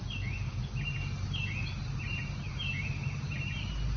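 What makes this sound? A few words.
bird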